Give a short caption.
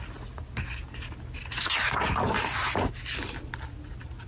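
Hardcover picture book being opened and its pages turned by hand.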